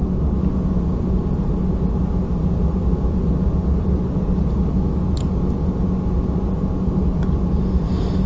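Steady low electrical hum and hiss of the narrator's recording setup with no one speaking, with a faint click about halfway through.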